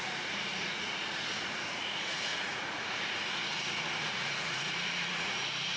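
Boeing 737-800's CFM56 jet engines running as the airliner taxis and turns. A steady rushing hum with a low drone under it, slowly growing louder.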